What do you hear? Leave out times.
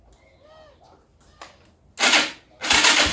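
Electric starter cranking a Bashan 200cc ATV engine.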